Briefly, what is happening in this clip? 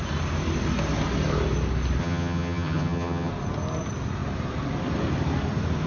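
Street traffic: motorbike and vehicle engines running past in a steady hum, with a few faint clicks.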